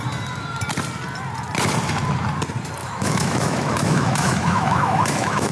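A police siren wailing, louder from about two and a half seconds in, over a low rumble. Sharp bangs go off throughout.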